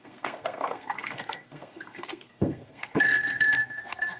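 Glassware clinking and knocking while a drink is poured and mixed by hand. A steady high ringing tone sounds for about the last second and a half.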